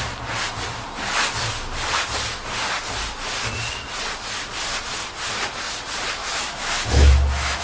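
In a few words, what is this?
cloth rubbing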